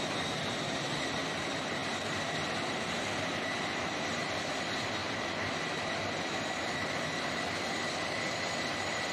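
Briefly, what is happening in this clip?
Homemade turbojet engine, built from a Holset HX turbocharger, running on a jet kart: a steady rushing exhaust noise with a high whine.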